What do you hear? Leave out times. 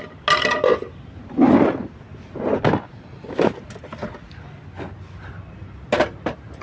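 Irregular knocks, clicks and clatters of a portable gas camping stove being lifted out of its hard plastic carry case and set down on a stone table.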